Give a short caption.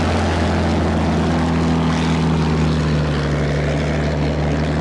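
The Allison V-12 engine of a vintage unlimited hydroplane.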